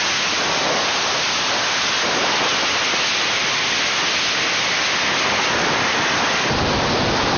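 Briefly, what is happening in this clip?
Loud, steady rush of freefall wind over the skydiving camera's microphone.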